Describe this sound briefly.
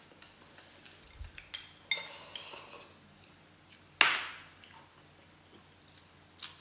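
Eating sounds: chopsticks tapping and clinking against glass bowls and a metal pot, with slurps and sips of noodle broth.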